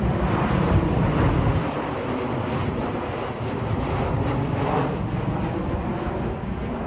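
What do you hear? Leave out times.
Jet airliner on approach passing low overhead.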